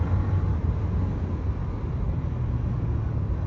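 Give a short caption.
Hero Xtreme 125R's 124.7 cc single-cylinder engine running under way.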